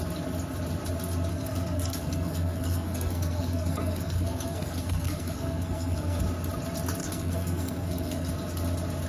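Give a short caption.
An onion being peeled and cut with a kitchen knife on a wooden cutting board: dry skin rustling and scattered sharp knocks of the blade on the board, over a steady low hum.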